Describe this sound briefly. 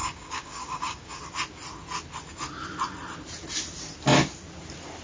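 Orange colored pencil shading on drawing paper.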